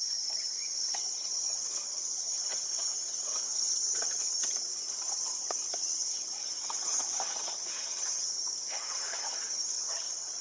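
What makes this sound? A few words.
insects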